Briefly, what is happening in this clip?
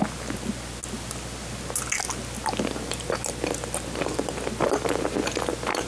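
Close-miked chewing and biting of yōkan, a firm sweet bean jelly: a steady, irregular run of short mouth clicks and smacks.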